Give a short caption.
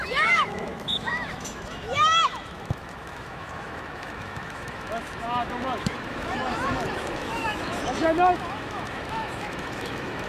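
High-pitched children's voices shouting and calling out across a football pitch.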